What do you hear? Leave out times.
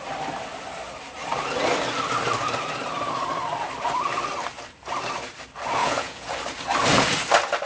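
The electric drive motor and plastic tracks of a 3D-printed RC snowcat whining as it crawls under a heavy load of bottled water, the whine gliding up and down in pitch.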